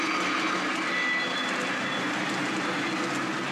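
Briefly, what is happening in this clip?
Lionel Polar Express O-gauge model train, a steam locomotive and its passenger cars, rolling past on three-rail track: a steady, even rush of wheel and motor noise.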